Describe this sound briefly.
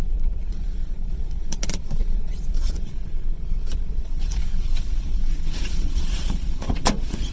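Car driving, heard as a steady low rumble with a few sharp knocks.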